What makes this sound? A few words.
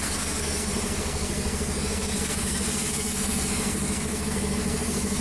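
spray gun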